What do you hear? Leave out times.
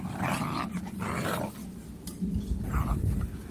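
Two puppies play-fighting, growling as they wrestle, with noisy scuffling bursts.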